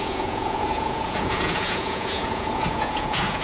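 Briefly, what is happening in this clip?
A heavy machine's engine running steadily with a constant whine, mixed with scattered metallic clanks and knocks.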